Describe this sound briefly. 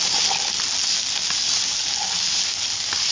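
A stiff push broom scrubbing wet porcelain patio slabs, with steady splashing and hissing water as the slabs are washed down with a garden hose.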